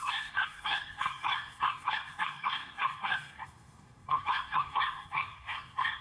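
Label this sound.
dog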